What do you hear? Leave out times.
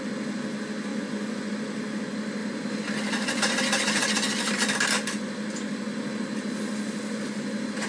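Prawns sizzling in a frying pan over a high gas flame.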